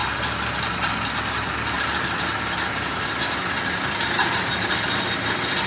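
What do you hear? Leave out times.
Tow-truck engines and recovery machinery running, a steady mechanical noise that holds level throughout.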